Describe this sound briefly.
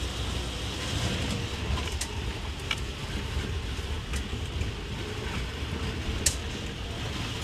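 Open-top safari jeep driving along a dirt track: a steady engine and road rumble with occasional sharp clicks and rattles from the vehicle.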